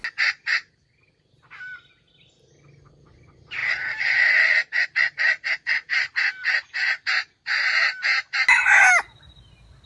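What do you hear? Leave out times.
Junglefowl clucking: two short calls.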